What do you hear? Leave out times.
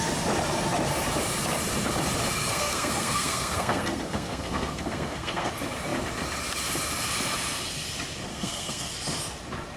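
Steam locomotive moving slowly past at close range.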